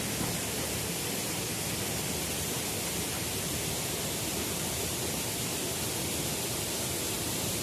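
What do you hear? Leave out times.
Steady rush of a five-metre waterfall, a creek pouring into a deep pool.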